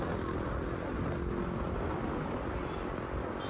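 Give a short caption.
Steady traffic and road noise from driving in the city.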